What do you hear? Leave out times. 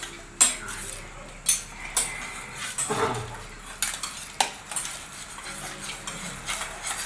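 A steel spoon clinking and scraping against a stainless steel pressure cooker as cooked noodles are stirred, with other steel utensils knocking.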